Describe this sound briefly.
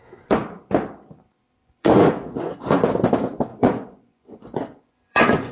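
Hammer beating dents out of a Ford tractor's sheet-metal air cleaner cover.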